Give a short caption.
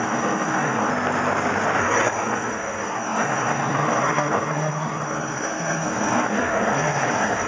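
Heavy vehicles passing close in city traffic: the engine and tyre noise of a tow truck hauling a fire engine.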